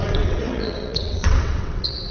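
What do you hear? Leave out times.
Basketball bouncing on a wooden gym floor, with short high sneaker squeaks and players calling out, all echoing in a large hall.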